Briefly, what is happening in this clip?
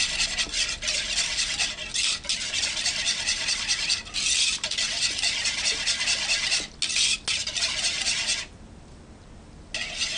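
Metal wire balloon whisk beating a thin liquid glaze of pineapple juice and brown sugar in a mixing bowl: rapid swishing with the wires clinking against the bowl.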